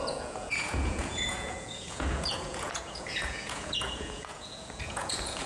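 Table tennis rally: the ball clicks sharply off rubber-covered bats and bounces on the table about once a second, as an attacker plays against a chop defender. Between the hits, sports shoes squeak briefly on the hall floor.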